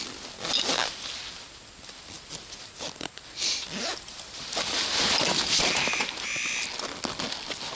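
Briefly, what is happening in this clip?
Irregular crunches, rustles and scrapes of someone moving about and working on the forest floor.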